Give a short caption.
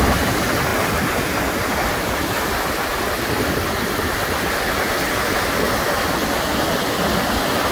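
Atlantic Ocean surf breaking onto the beach.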